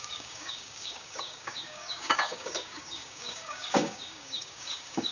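Chickens clucking, with a steady run of short, high, falling peeps about three a second. A few sharp clicks and knocks of a wooden spoon on a ceramic bowl and wok, the loudest about four seconds in.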